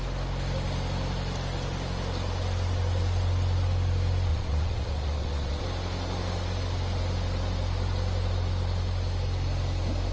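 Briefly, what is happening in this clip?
A narrowboat's diesel engine chugs steadily at low cruising speed with a deep, even hum, under the loud roar of motorway traffic as the boat passes beneath a motorway bridge.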